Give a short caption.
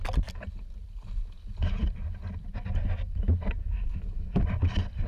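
A canoe being paddled in wind: a heavy wind rumble on the action camera's microphone.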